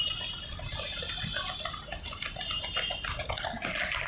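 Footsteps of a group of runners on concrete, faint at first and growing louder as they come closer, over a faint high-pitched chirping.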